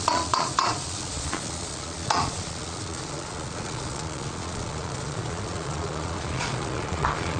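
Curry leaves, tomato and onion frying in oil in a steel wok, with a metal ladle clinking and scraping against the pan several times in the first second or so and once or twice after. A steady low hum runs underneath.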